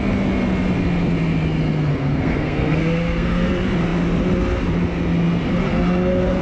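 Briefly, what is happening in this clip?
Sport motorcycle engines running at a steady cruise over a constant rush of noise.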